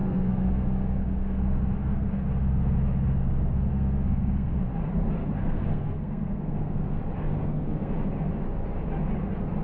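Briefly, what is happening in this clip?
City bus engine and tyre/road noise heard from inside the driver's cab while driving, a steady low drone that shifts in pitch a couple of times as the bus changes speed.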